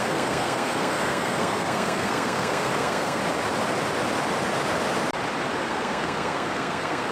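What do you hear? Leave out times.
The Argen river rushing steadily over rock cascades and small waterfalls.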